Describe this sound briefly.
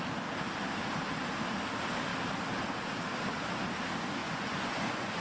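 Fendt Ideal 9T combine harvesting corn at full work: engine, threshing drum and Capello chopping corn head running together as a loud, steady, even noise that holds without a break.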